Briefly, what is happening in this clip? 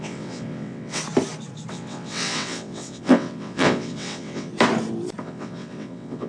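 A quick run of hammer blows on wood.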